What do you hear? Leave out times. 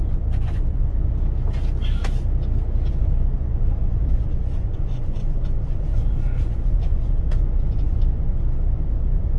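Kenworth T680 semi truck's diesel engine idling, a steady low rumble heard from inside the cab.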